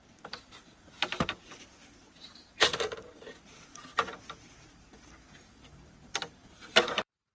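Irregular knocks and clatters, a few sharp strikes among lighter rattling, the loudest about two and a half seconds in and another near the end. The sound then cuts off abruptly.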